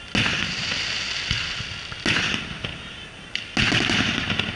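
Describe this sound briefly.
Aerial firework display: a few single bangs over a high crackling hiss.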